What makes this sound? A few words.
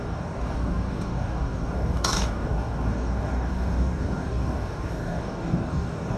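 spoon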